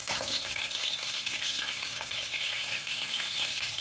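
Bay leaf and green chillies sizzling in hot oil in a non-stick kadai, an even crackle with a few sharp ticks, while a wooden spatula stirs them.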